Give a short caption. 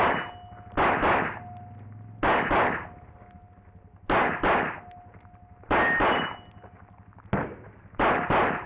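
Glock pistol with a red-dot sight fired rapidly, mostly in quick pairs.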